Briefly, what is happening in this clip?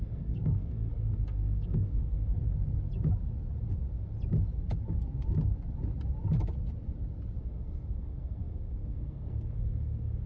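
A car driving steadily, with a continuous low rumble of engine and road noise.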